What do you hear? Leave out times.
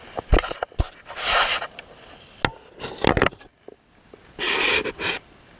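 Handling noise on a plastic fishing kayak: several sharp knocks and clunks of gear, and two longer rustles of clothing brushing close to the mounted camera.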